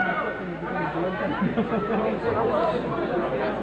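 Many voices talking at once: a steady crowd chatter of overlapping speech with no single clear voice.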